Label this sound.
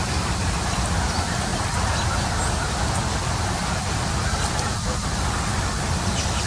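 ambient noise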